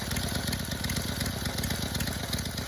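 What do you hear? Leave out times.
1979 Harley-Davidson Ironhead Sportster's 1000cc V-twin, fitted with a copy S&S-style carburetor, idling steadily through its twin chrome pipes, with an even, loping beat.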